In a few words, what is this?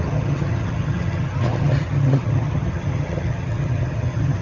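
diesel locomotive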